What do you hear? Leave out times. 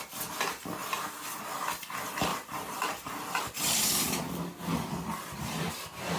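AirVac central vacuum running through a crevice tool, sucking up debris with a steady hiss and many quick clicks and rattles as bits hit the tool and hose.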